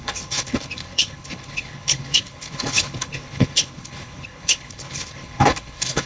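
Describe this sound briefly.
Handling sounds of a 3D pen kit being unpacked on a wooden desk: scattered clicks and taps of small plastic parts and filament coils set down.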